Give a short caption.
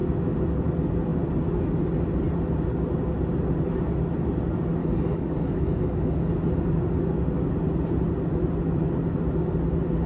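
Steady cabin noise inside an Airbus A321 in flight: its twin jet engines and the airflow past the fuselage make a constant low rumble with a steady hum.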